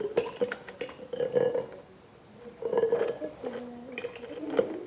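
Light clicks, clinks and knocks of hands handling a stainless-steel YETI tumbler, in two short clusters with a brief pause between them.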